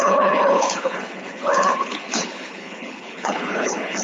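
Computer mouse clicks, a few scattered sharp clicks, with two short steady tones of unknown source: one about a second long at the start, and a brief one just before two seconds in.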